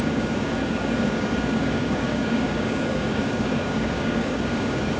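Steady hiss and low hum with a few faint, steady high whine tones, unchanging throughout: background noise from the bench radio equipment.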